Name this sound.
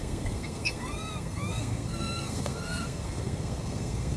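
animal call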